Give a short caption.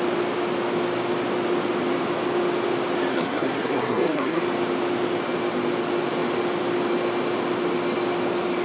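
Steady drone of an underground railway station with a train standing down the track.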